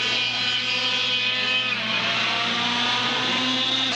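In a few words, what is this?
kart engine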